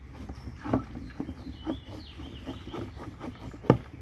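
A coffee canister knocking and thudding irregularly against a wooden porch rail as it is shaken, with a hand holding its lid down. The loudest knock comes near the end.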